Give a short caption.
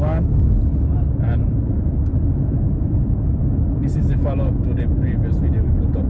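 Steady low rumble of a car on the move, heard from inside the cabin, with bits of talking over it.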